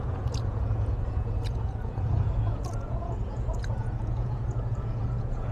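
A person chewing a mouthful of rice and vegetables, with a few light clicks of a spoon and fork against a plate, over a steady low background hum.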